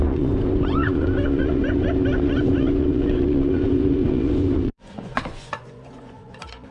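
A 9.9 hp outboard motor runs steadily, driving an inflatable dinghy at speed with water rushing past the hull, and a voice is heard briefly over it. About four and a half seconds in it cuts off abruptly, followed by a few sharp wooden cracks of hatchets splitting kindling.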